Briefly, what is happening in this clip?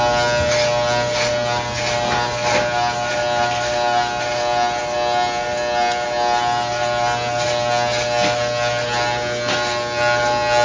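Corded electric hair clippers buzzing steadily as they cut hair.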